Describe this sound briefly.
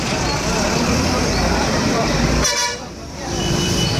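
Busy street traffic and crowd chatter, with vehicle horns tooting several times.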